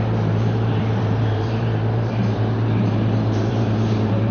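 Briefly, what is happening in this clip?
Steady, loud droning hum of shop machinery running, with a low hum and a constant rushing noise over it.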